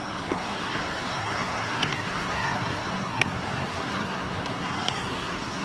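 Steady road-traffic noise, with a few faint sharp clicks.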